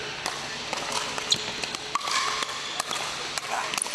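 Pickleball rally: a hard paddle striking a plastic perforated ball, heard as a string of sharp, irregular pops and clicks a fraction of a second apart, mixed with clicks from play on neighbouring courts, over the echoing background of a large sports hall.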